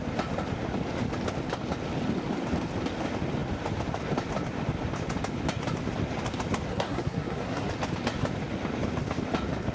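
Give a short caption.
English Electric Class 37 diesel locomotive 37109, its 12CSVT V12 engine working as it hauls the train, heard from a window of the carriages behind. The wheels clatter over the rail joints, with many short clicks.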